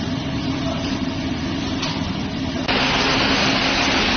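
Steady low hum of machinery running. About two and a half seconds in, a steady hiss of compressed air starts at the machine's air-supply valve and pressure gauge.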